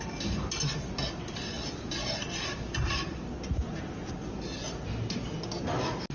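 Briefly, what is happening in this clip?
Tableware clinking and knocking, with dishes and cutlery set down and moved several times.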